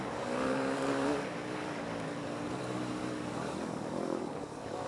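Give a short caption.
Yamaha motocross bike's engine revving up and down repeatedly as it is ridden hard round a dirt track, heard close up from a camera on the rider, with a few knocks.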